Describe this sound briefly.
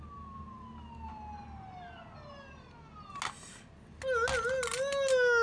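A siren wail. One long tone slides slowly down, and after a click a louder wail wobbles a few times.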